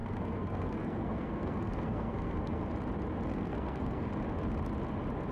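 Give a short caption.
Steady tyre and engine noise of a Subaru XV, heard from inside the cabin while cruising through a road tunnel.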